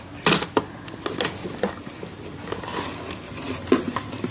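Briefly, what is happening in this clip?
Thin clear plastic container being handled while a wire and metal strip are fitted through a hole in its side: irregular crinkles and sharp clicks of flexing plastic.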